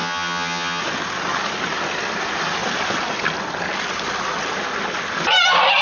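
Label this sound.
goose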